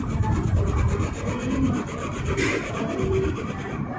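Ballpoint pen scratching back and forth on paper, going over the same line again and again to thicken it, with one louder stroke about two-thirds of the way through.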